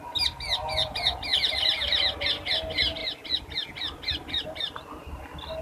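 Rose-ringed parakeet calling in a rapid series of short, repeated notes, about four or five a second, starting just after the beginning and stopping about five seconds in.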